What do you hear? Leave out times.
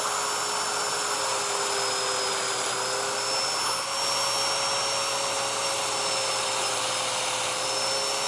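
Festool Domino joiner with its hose-connected dust extractor running, plunge-cutting a row of mortises in a mahogany handle blank.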